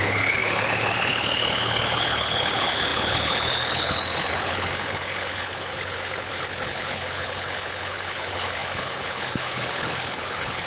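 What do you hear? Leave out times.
Boat engine running with a whining note.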